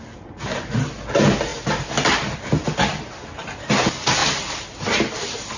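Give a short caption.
Cardboard shipping box opened by hand and plastic-wrapped accessories pulled out.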